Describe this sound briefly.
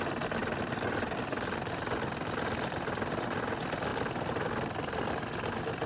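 A small motor running with a steady fast mechanical rattle.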